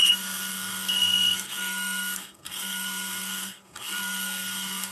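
Metal lathe running with a steady hum while a chamfering tool cuts the end of the spinning workpiece, giving a high squeal of tool chatter at the start and again about a second in. The sound cuts out briefly twice.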